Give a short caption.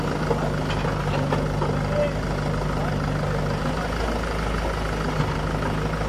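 Mahindra 475 DI XP tractor's diesel engine idling steadily, mixed with the engine of a backhoe loader working close by.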